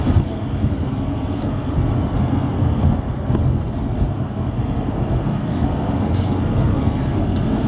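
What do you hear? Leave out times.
Car cabin noise while driving on a wet, snowy highway: a steady low rumble of engine and tyres on the wet road.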